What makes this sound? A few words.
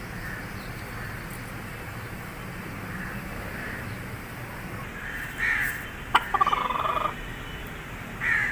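bird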